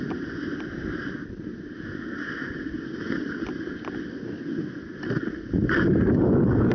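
Skis sliding and scraping over packed snow on a downhill run, with wind rushing over the camera microphone. It gets louder about five and a half seconds in.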